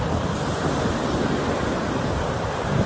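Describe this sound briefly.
Ocean surf breaking and washing up a sandy beach: a continuous rushing of water.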